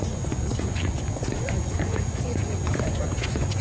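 Tennis ball struck by a racket right at the start, a sharp, loud pock, followed by the rally's further ball hits and bounces and players' shoes on the hard court as short scattered knocks.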